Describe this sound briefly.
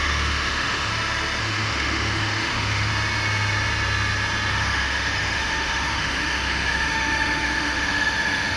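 Car running on a rolling-road dynamometer: a steady low engine hum under a whine that falls slowly and evenly in pitch, as the car and dyno rollers coast down.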